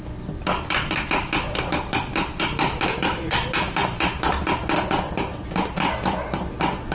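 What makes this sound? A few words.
spoon and bowl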